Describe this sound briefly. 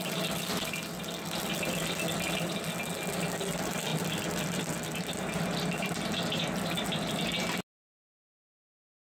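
Steady hiss and low hum of a gas range burner under a steel wok of heating oil, with a few faint crackles.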